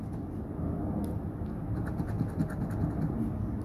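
A coin scratching the latex coating off a paper lottery scratch-off ticket: quick, repeated rasping strokes.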